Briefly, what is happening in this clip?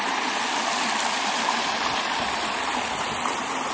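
Stream water running in a thin sheet over smooth rock slabs and splashing into a rock pool: a steady rushing.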